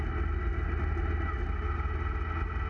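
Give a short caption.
Motorcycle engine running steadily on the move, with a strong steady low rumble underneath and no sudden changes in speed.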